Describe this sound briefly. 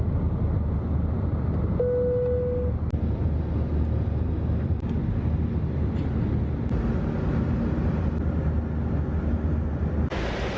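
Airliner cabin noise from a window seat near the wing: the jet engines give a loud, steady rumble during takeoff and climb.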